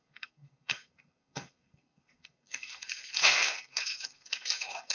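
A few light clicks of cards being handled, then, about two and a half seconds in, a hockey card pack's wrapper crinkling and tearing open.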